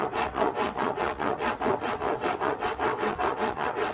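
A Sandvik Bahco wood rasp scraping across a strip of wood in quick back-and-forth strokes, about four a second. The strokes stop abruptly near the end.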